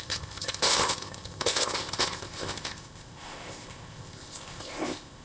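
Foil wrapper of a Bowman Chrome baseball card pack crinkling as it is torn open by hand, with one loud rustle about a second in and softer rustles after.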